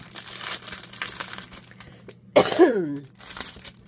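Clear plastic packaging bag crinkling as a hand rubs and presses on it, in quick rustles through the first two seconds or so. A little past halfway, a short vocal sound from the person, falling in pitch, is the loudest thing, followed by a few more faint rustles.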